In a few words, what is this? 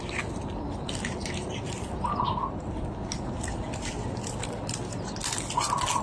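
banana leaves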